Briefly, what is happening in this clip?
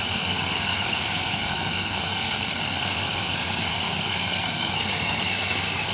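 Small engine-driven soybean thresher running steadily under load as dried soybean plants are fed into its drum.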